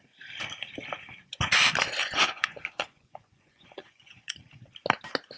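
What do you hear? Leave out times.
Handling noise from a camera being moved about: irregular clicks, knocks and rustling against the microphone.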